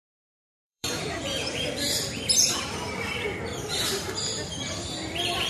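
Lorikeets chirping and screeching, a run of high, shrill calls over a steady aviary background, with the loudest call about two and a half seconds in. The sound begins about a second in.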